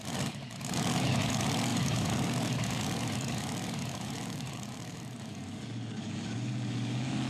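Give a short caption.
Engine of a super modified four-wheel-drive pulling truck running flat out under load down the track, its pitch climbing and holding high.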